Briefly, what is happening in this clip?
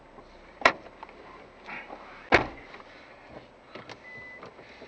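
Sharp knocks and thumps.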